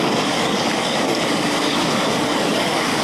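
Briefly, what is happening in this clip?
Small waves lapping and washing steadily over a shallow sandy shore.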